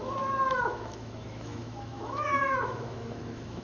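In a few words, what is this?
kitten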